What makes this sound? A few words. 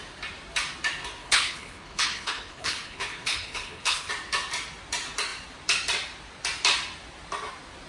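blender jar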